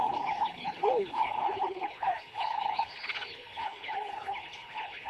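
A chorus of animal calls: repeated short trilled notes over many quick chirps.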